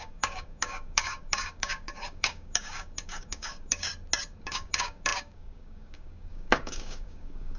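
A utensil scraping and tapping against a non-stick frying pan in quick strokes, about four a second, as the cooked egg is worked out of the pan. Two longer scraping sounds come near the end.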